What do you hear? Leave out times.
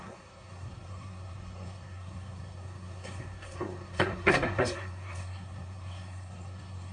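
A monitor lizard gulping down a chunk of raw steak.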